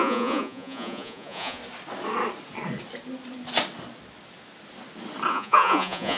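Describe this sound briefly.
A bulldog and a chihuahua puppy at play, making short, irregular growls and whimpers close to the microphone.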